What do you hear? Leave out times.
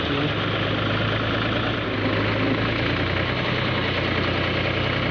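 Farm tractor's diesel engine running at a steady idle.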